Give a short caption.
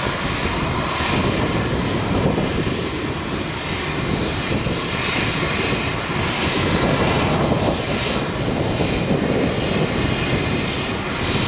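Turbofan engines of a taxiing twin-jet Airbus A319 at low taxi power: a steady rushing engine noise with a thin high whine over it.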